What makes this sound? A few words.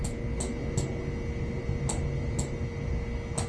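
stylus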